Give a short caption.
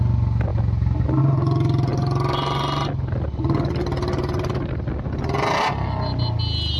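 Royal Enfield Bullet 350's single-cylinder engine exhaust through an aftermarket long Punjab silencer while the bike is ridden, the exhaust note rising and falling with the throttle and dipping briefly several times.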